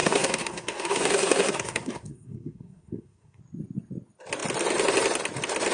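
Electric sewing machine stitching a seam through blouse fabric beside a zipper, in two runs of about two and a half seconds each, with a pause of soft fabric handling between them.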